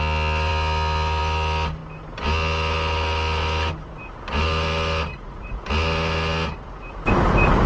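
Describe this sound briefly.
Heavy truck tractor's diesel engine idling steadily, with a few abrupt breaks.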